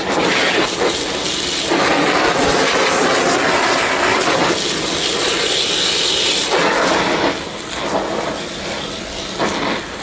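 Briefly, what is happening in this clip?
Water hissing from a garden hose spray nozzle and spattering onto the plastic skin of an inflatable kayak, getting louder and softer as the jet is moved over the hull.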